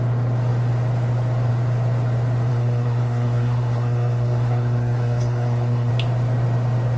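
Steady low hum with a light hiss, the room's background noise, unchanged throughout; two faint ticks about five and a half and six and a half seconds in.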